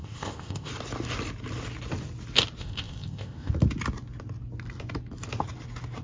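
Paper banknotes rustling and crinkling as a stack of bills is handled and slipped into a binder cash envelope. There is a sharp tick about two and a half seconds in and a soft thump a second later.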